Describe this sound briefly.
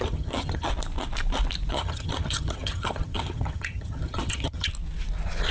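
Close-up wet chewing of a chilled soft bun with chocolate filling.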